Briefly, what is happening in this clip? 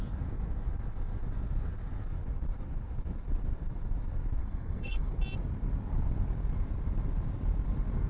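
Riding noise on a KTM Duke 390 in traffic: a steady low rumble of wind and engine on the microphone.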